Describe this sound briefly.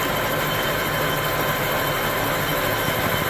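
Metal lathe running steadily while a carbide tool takes a cut along a white PTFE (Teflon) rod, giving a continuous machine hum with constant whining tones.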